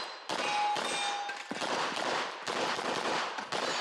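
Rapid string of 9mm pistol shots from a Glock 48, with steel targets clanging and ringing as they are hit, starting just after the start beep.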